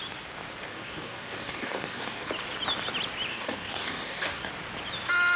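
Footsteps on a porch with faint bird chirps, then an electric doorbell buzzer pressed near the end: a loud, steady buzz.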